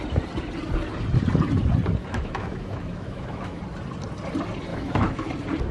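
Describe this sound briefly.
Water trickling and lapping in an outdoor plunge pool, a steady noisy wash with a few light clicks.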